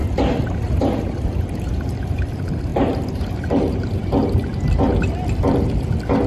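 Shallow stream of water trickling and splashing over the mud and rocks of an exposed riverbed, in short gurgles about every half second, over a low steady rumble.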